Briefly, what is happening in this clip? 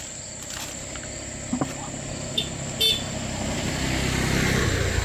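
Steady high-pitched insect drone, with scattered light knocks and scrapes of hand work on a walking tractor.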